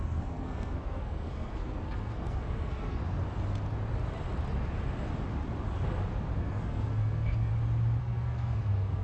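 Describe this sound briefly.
City street traffic.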